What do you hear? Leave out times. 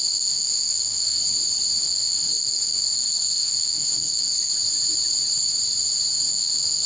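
Steady, unbroken high-pitched insect chorus, several pitches held together.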